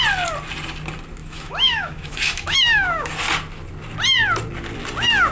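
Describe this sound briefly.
Hungry kittens meowing at bottle-feeding time.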